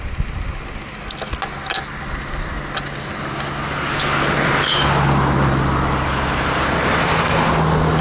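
A motor engine running steadily, getting louder about halfway through, with a few sharp clicks in the first couple of seconds.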